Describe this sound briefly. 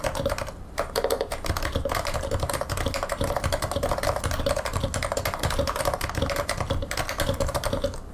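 Continuous typing on a Norbauer Norbaforce Mk. III Topre keyboard with stock 45 g Topre domes, Krytox-lubed sliders, Deskeys #3 silencing rings and a wool dampener inside. The keystrokes come in a dense, steady stream.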